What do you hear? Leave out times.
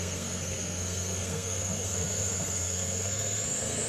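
Twin Duramax turbo-diesel engines of a giant monster pickup working under load on a steep climb, with a steady low drone.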